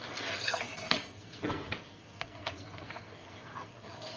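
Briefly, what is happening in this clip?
Kitchen tap running into a bowl of diced eggplant while hands rinse the pieces.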